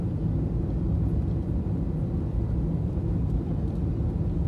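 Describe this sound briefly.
Boeing 737's jet engines at takeoff power, heard from inside the cabin as a loud, steady, low noise.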